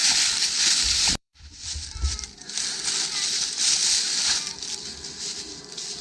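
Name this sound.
footsteps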